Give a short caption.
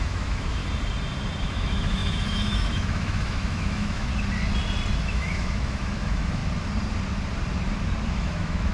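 Approaching electric-hauled express train.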